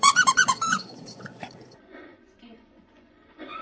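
A rapid run of about eight loud, high squeaks packed into under a second, each rising and falling in pitch. A brief voice follows near the end.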